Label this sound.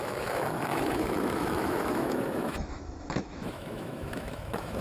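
skateboard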